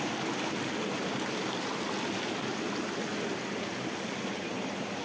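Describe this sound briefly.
Water running steadily from a small spring, a continuous rush of flowing water.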